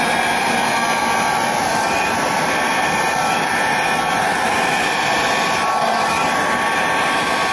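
A handheld 1000-watt hair dryer running steadily: an even rush of air with a faint whine.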